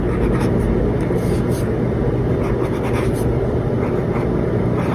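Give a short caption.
Pelikan M200 fountain pen's extra-fine gold-plated steel nib scratching faintly across notebook paper in short strokes as words are written, over a steady low hum.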